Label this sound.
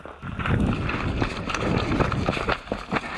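footsteps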